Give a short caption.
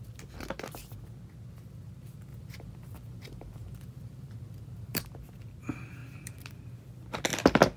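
Thin steel wire being cut with side cutters, with small metal handling clicks.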